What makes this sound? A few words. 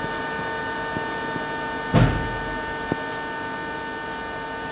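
mains hum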